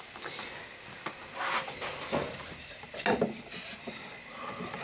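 Steady high chirring of evening insects in a field. A single sharp knock about three seconds in, from handling at the lectern.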